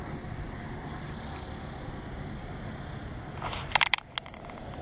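Steady low rumble of wind on the microphone. About four seconds in comes a short burst of sharp clicks and rattles as the hooked fish and the rod are handled.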